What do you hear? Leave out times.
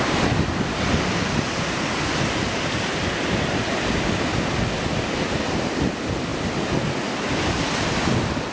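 Small surf breaking and washing up a sandy beach: a steady hiss that swells now and then as waves run in, with wind buffeting the microphone.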